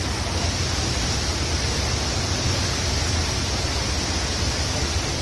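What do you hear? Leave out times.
Steady rushing noise of wind and water at sea with a low rumble underneath.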